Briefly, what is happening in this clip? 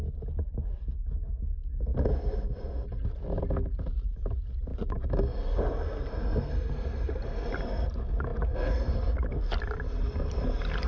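Muffled underwater rumble and water sloshing, picked up by a camera held submerged in a pond, with scattered clicks and knocks against the housing.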